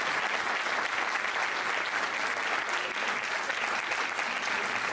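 Audience and panel applauding: many people clapping hands together in a dense, steady patter.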